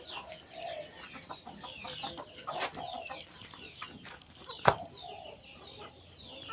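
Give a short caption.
Free-range village chickens clucking faintly, over dense high chirping in short falling notes.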